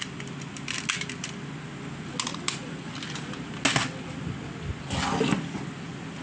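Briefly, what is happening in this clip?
Glass marbles clicking against each other and against a small plastic box as it is handled.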